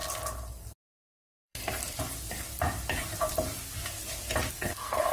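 Chopped garlic and dried red chillies sizzling in melted butter in a non-stick pan, stirred with a wooden spatula that knocks against the pan now and then. The sound cuts out completely for almost a second about half a second in.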